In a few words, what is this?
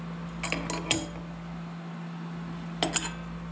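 milling machine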